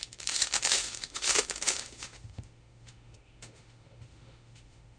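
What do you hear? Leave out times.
Foil trading-card pack wrappers crinkling and tearing as packs are ripped open and the cards inside are handled.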